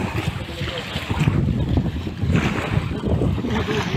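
Wind buffeting the microphone in an uneven rumble, with water washing at the shoreline underneath.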